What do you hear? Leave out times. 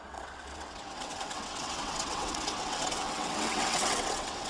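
N gauge model steam tank locomotive running along the layout: the small electric motor whirring and the wheels clicking over the rail joints, with a few small sharp clicks.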